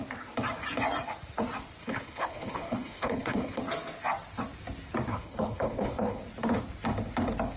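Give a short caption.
Wooden spoon stirring and scraping roasting cornmeal around a frying pan.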